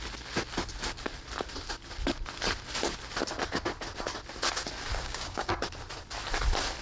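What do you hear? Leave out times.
Plastic bubble wrap being handled and pulled off a wrapped pot: steady crinkling with many irregular sharp crackles and snaps.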